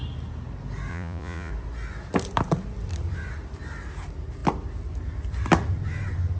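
Harsh bird calls repeating every second or so over a low steady rumble, with sharp clicks: three in quick succession about two and a half seconds in, then single ones about two and three seconds later.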